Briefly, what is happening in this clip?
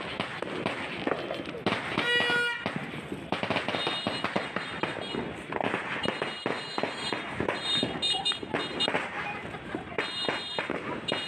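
Dense, continuous crackling and popping of many firecrackers and fireworks going off at once.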